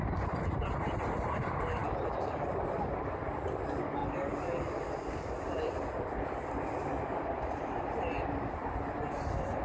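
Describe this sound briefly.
Indistinct voices of players and people on the sideline, with no clear words, over a steady outdoor background noise.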